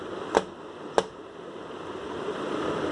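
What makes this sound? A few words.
woodpecker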